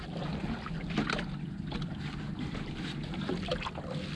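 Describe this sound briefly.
A small boat's engine running steadily.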